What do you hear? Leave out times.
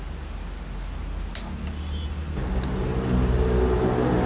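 A few light metallic clicks and taps as parts of an old aluminum-bodied jigsaw are handled and fitted together, over a steady low hum.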